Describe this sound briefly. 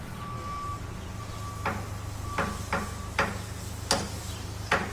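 A vehicle's reversing alarm beeps over a low, steady engine running.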